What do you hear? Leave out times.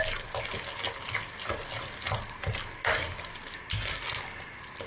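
Silicone spatula stirring and folding thick, gelled hot-process soap in a slow-cooker crock. Soft squelching comes with irregular sharp clicks and scrapes.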